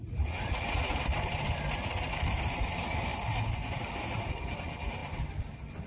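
Overhead shark reel's clicker ratchet buzzing steadily as line is pulled off it fast while the bait is run out, easing off near the end.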